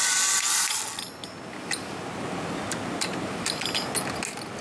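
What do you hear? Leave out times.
Battery-powered toy Rhythm Train running, its motor and gears whirring steadily while its rhythm mechanism clicks out a beat.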